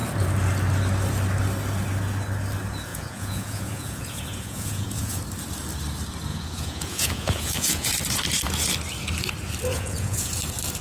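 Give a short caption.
Masking tape being pulled off freshly spray-painted car bodywork.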